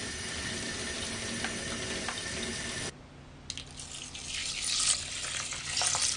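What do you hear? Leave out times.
Hot water running steadily over aburaage fried tofu in a bamboo colander in a sink, rinsing off the surface oil.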